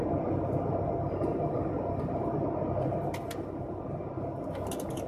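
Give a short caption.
Steady road noise of a car heard from inside the cabin: tyres on a wet highway and the engine running at cruising speed, with a few faint clicks.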